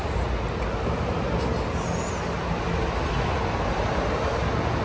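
Steady low vehicle rumble with no distinct events.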